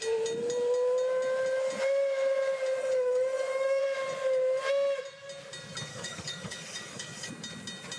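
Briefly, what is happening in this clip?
Steam locomotives.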